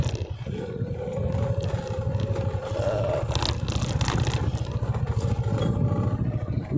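Motorcycle engine running at low, steady revs, with a faint whine above it and a few rattles as the bike rolls over the rough concrete.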